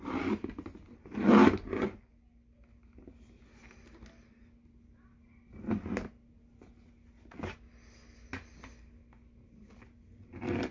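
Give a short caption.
Handling noise from a Ruroc Atlas 2.0 motorcycle helmet being turned over and prodded by hand.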